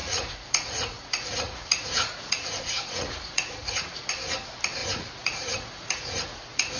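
Steady back-and-forth strokes of a hand file across the steel bit of a double bit axe, about two rasping strokes a second, sharpening the edge and working out a small nick.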